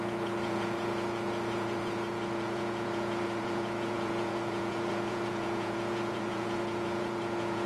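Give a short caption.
Frick sawmill running: its engine and belt-driven circular head saw spinning.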